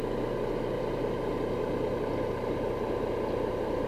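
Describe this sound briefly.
Steady engine drone of a boat running slowly, heard underwater.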